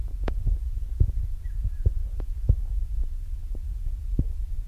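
Steady low rumble of outdoor background noise, with irregular faint clicks and ticks scattered through and a couple of faint short chirps about one and a half seconds in.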